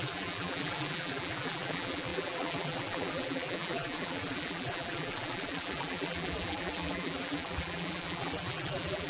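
Man-made waterfall: a steady rush of falling water.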